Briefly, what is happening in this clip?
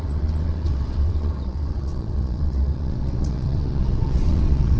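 Low, steady rumble of a car's engine and tyres heard from inside the cabin while crawling in slow traffic on an unpaved road.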